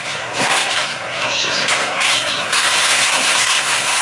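Kitchen handling sounds: dishes and utensils clinking and being moved about on a counter. In the last second or so a louder, denser stretch of noise comes in and cuts off suddenly.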